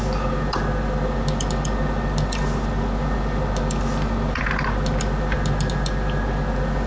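Scattered clicks of a computer mouse, with a keyboard key or two, a few sharper clicks standing out, over a faint steady electrical hum.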